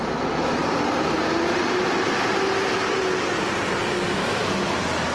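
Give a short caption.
Diesel garbage trucks driving past, engines running with a low rumble and their pitch rising and falling as they pull through and away.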